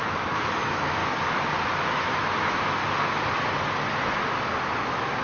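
Steady hum and hiss of a vehicle heard from inside its cabin while it idles or creeps along in slow traffic.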